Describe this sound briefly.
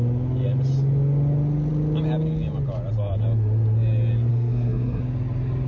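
A car engine of about 600 to 700 horsepower, driven through a T-56 six-speed manual, heard from inside the cabin.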